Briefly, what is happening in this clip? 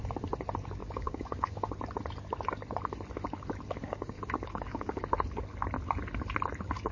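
Air from an aquarium air pump bubbling up through air-driven sponge filters and air stones in a shallow pool, a steady, dense bubbling and popping at the water surface.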